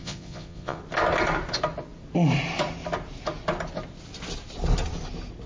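Hand-worked metal parts in a lathe headstock: short clanks and scraping as a gear and bearing assembly is shifted and pried on its shaft, with a dull thump about four and a half seconds in. The bearing is stuck and won't come off.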